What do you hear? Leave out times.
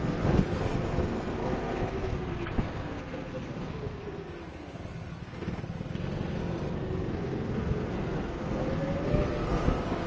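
Go-kart engine heard on board while lapping, its pitch rising and falling again and again as it speeds up and slows for the corners.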